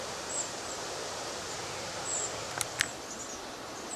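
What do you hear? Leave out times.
Outdoor ambience.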